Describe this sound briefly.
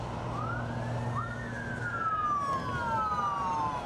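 Steady traffic noise.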